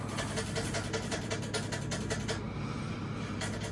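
A pet animal making faint, quick, rhythmic sounds, over a low steady hum.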